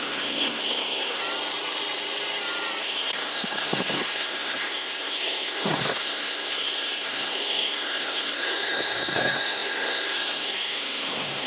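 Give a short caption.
Handheld electric angle grinder grinding and shaping wood: a continuous rasping hiss of the disc on the wood, over a motor whine that wavers in pitch, with a few brief knocks as the disc touches on.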